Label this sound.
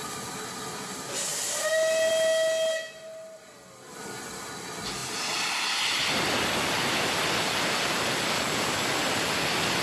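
steam locomotive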